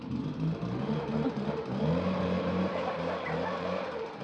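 Gas-powered backpack leaf blower running, its engine revving up over the first couple of seconds and then holding at high speed.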